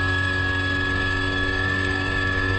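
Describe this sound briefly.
Model seaplane's motor and propeller, heard through a camera on board, running at a steady speed while the model taxis on water.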